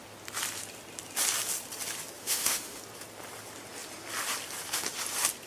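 A handful of short rustles as a nylon US Army poncho is pulled across to form a second roof layer, with footsteps in dry leaf litter.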